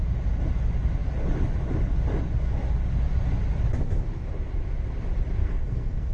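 JR Central 313-series electric train running at speed, heard from inside the carriage: a steady rumble of wheels on rail, with one sharp clack about three and a half seconds in.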